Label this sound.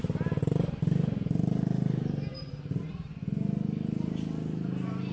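motorcycle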